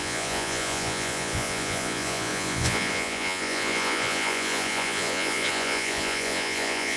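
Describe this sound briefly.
Electric hand mixer with dough hooks running steadily through crumbly shortbread-style cookie dough.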